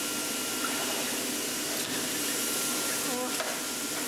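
Smart Cutter CNC fabric-cutting machine running with a steady whooshing hum from its vacuum hold-down table blower. Faint voices in the background a little after the middle.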